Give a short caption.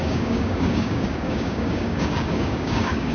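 Indian Railways passenger train's coaches rolling past: a steady rumble of wheels on rail, with scattered clicks and clatter as the wheels cross rail joints and a low steady hum underneath.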